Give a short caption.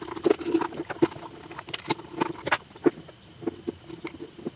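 Handling noise of small plastic speaker parts being fitted together: irregular clicks, taps and rustles as the plastic inner frame and wiring are pushed into the speaker's plastic shell.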